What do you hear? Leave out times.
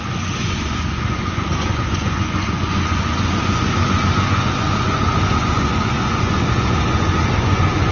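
KAI diesel locomotive running toward the listener, its engine growing steadily louder as it approaches, with a steady high whine.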